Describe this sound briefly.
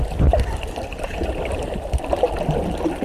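Underwater ambience heard through a GoPro's waterproof housing: muffled, irregular water swirling and gurgling, with a few louder low surges.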